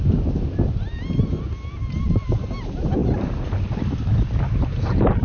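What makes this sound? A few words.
wind noise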